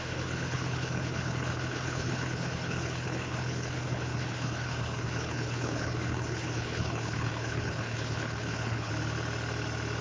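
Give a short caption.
John Deere tractor's diesel engine running at a steady speed, working through a flooded paddy field during puddling.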